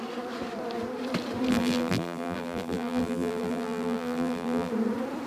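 A large colony of honeybees buzzing around an open hive during an inspection, a dense steady hum. Two sharp clicks about two seconds in.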